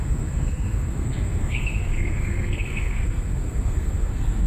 北投行天宮, Beitou District, Taipei - birds
Taipei City, Taiwan, 8 November 2012